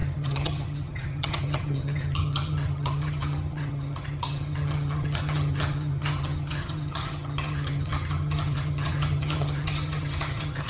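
Irregular clicking and light tapping of 3D-printed cement tiles being handled and fitted together, several clicks a second, over a steady low hum.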